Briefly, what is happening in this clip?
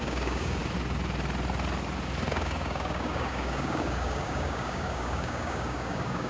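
Two Bell Boeing V-22 Ospreys' proprotors and turboshaft engines running loud and steady as the tiltrotors lift off vertically and climb away.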